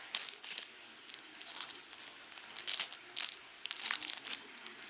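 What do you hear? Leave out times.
Thin clear plastic packaging crinkling in irregular bursts of crackles as bagged yoyo rings and yoyos are handled.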